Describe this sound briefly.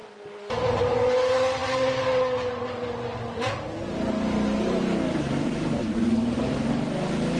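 Racing car engines at full speed, one after another with abrupt cuts. First a high-pitched engine note holds.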